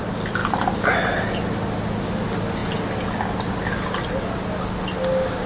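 Herbal tincture dripping and trickling from a hand-squeezed cheesecloth bundle into a glass bowl: faint, scattered drips.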